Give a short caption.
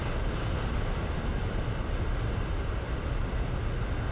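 Cessna 140 light plane in flight: its air-cooled flat-four engine and propeller droning steadily, with wind rushing over a camera mounted outside under the wing.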